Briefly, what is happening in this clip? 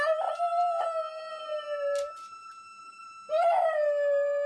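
A small pet dog howling along to a siren playing on the television.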